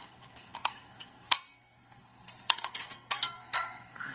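Clicks, clinks and knocks of metal and glass being handled as the projection lamp is worked out of a DeJur 750 film projector. One sharp knock comes about one and a half seconds in, then a quick run of clinks with brief ringing about three to four seconds in.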